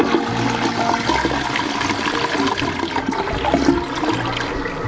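Water rushing and splashing steadily in a toilet bowl.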